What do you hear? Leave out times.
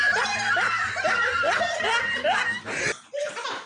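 A group of children and a woman laughing loudly together, several voices overlapping.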